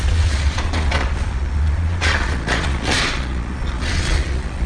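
Footsteps and handling noise from a handheld camera carried down a hallway: a few soft scuffs about half a second apart over a steady low rumble.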